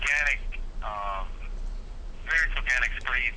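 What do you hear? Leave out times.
A person speaking over a telephone line, with the thin, narrow sound of a phone call and a steady low hum underneath.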